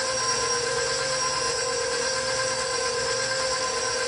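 KitchenAid stand mixer running at a steady speed, its motor whining evenly as the flat beater turns through thick carrot cake batter in the steel bowl.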